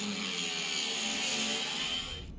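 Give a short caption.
Angle grinder cutting into a weld on a steel boat hull, grinding out a porous weld bead.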